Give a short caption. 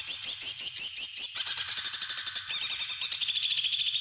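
Greater green leafbird (cucak ijo) calling, played as a trapping lure: rapid chattering runs of short, high chirps.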